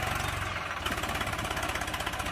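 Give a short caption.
Diesel engines working hard.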